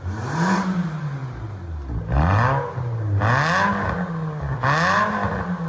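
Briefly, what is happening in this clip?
Nissan Almera's exhaust through an aftermarket remote-controlled valve muffler.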